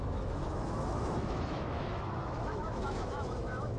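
Rushing wind buffeting the rider-held camera's microphone as the swinging fair ride carries it high through the air, a loud, steady rumbling noise.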